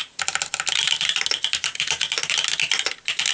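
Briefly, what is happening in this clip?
Fast, continuous typing on a Mont Cervin custom mechanical keyboard fitted with Cherry linear switches (Wyse Black stems in Hyperglide Black housings, 70 g springs) on a carbon fiber plate, with unlubed stems and no case dampening. A dense stream of key clacks, broken by a few short pauses.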